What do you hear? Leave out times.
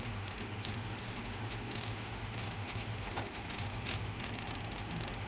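Chewing Toblerone milk chocolate with honey-almond nougat close to the microphone: small irregular crunches and mouth clicks.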